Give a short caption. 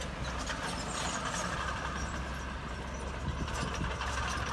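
Heavy diesel earthmoving machinery running steadily under load, with a constant low engine drone and scattered metal clanks and rattles.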